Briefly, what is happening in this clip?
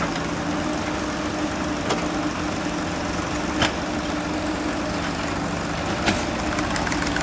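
JCB 3DX backhoe loader's diesel engine running steadily at one pitch while the backhoe arm digs, with a few short sharp knocks scattered through.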